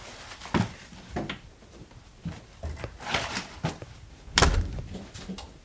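A door shuts with a heavy thud about four seconds in. Before it come smaller knocks and rustles of people moving about and handling paper.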